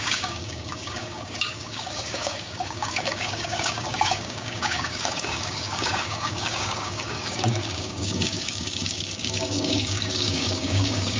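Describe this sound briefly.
Water from a kitchen tap running into a pot in a stainless steel sink, splashing as the contents are swished and rinsed by hand.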